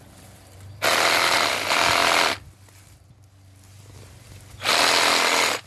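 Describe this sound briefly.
Handheld power tool run in two short bursts.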